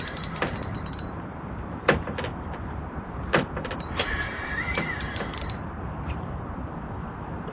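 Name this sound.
fishing reel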